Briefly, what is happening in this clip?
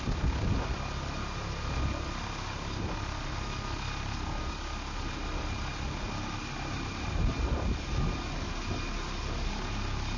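MD Explorer twin-turbine helicopter lifting off and flying off: a steady high turbine whine over the low beat of the main rotor.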